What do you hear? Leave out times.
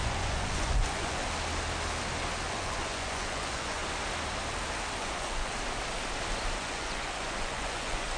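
Shallow river rushing over stony riffles, a steady hiss of flowing water.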